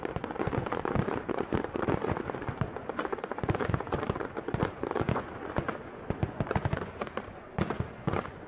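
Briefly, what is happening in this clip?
Aerial fireworks shells bursting in a dense, rapid barrage of bangs.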